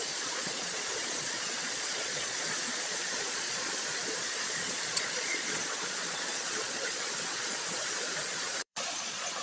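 Small stream pouring over rocks in a little cascade, a steady rushing water noise. It cuts out for an instant near the end.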